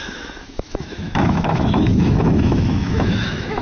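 Plastic sled sliding and scraping over thin snow as it comes down the hill toward the microphone, a loud, rough rumble that grows much stronger from about one and a half seconds in, with scattered knocks.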